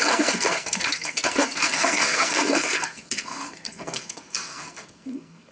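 A dog splashing in the water of a toilet bowl with its head and paws, a rapid irregular run of splashes that thins out over the last couple of seconds.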